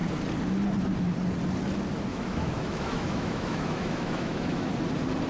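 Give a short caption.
A powerboat's outboard engines drone steadily at speed over the splash of the hull through the waves.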